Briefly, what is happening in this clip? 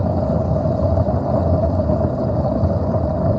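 Steady underwater rumble of water in a sink plughole: a low churning noise with a constant hum-like tone over it, unbroken throughout.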